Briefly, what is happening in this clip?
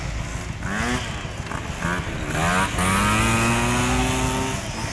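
Small moped and motorcycle engines racing, buzzing over a steady low rumble.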